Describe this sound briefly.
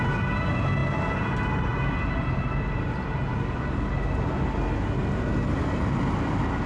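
Swiss police car's two-tone siren alternating between a high and a low note.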